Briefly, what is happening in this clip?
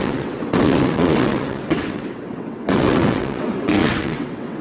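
A 1.2-inch 36-shot cake firework firing its peony shells one after another, a series of sharp bangs each trailing off in an echo.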